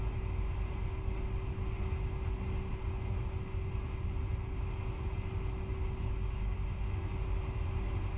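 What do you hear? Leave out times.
NS VIRM double-deck electric train in motion, heard inside the driver's cab: a steady low rumble of wheels on rail and running gear.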